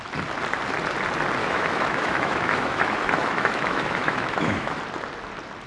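A large hall of delegates applauding: dense clapping that swells up at once, holds steady, and dies away over the last second or two as the speech is about to resume.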